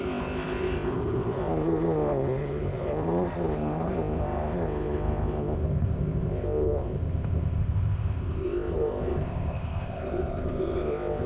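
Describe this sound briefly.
Side-by-side UTV engine revving as it drives over sand dunes.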